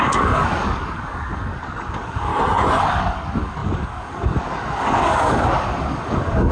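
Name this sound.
traffic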